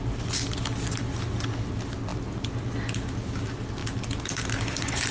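Foil wrapper crinkling as small fingers pick and peel it off a plastic toy capsule: scattered faint crinkles and ticks, coming thicker near the end.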